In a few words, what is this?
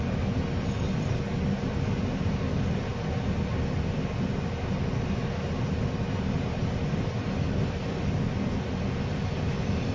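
freight train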